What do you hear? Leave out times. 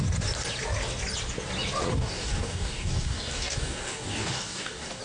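26-day-old St. Bernard puppies feeding from plastic bowls, snuffling and lapping, with a few low dull thuds.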